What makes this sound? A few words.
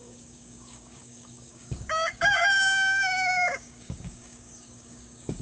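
rooster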